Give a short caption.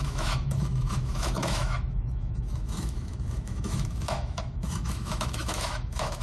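Metal straightedge shaving soil from the face of a compacted Proctor soil specimen into a metal pan: a run of rasping scrapes, with a few sharp clicks.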